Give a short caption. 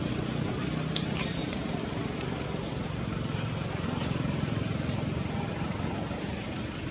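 Steady outdoor background rumble and hiss.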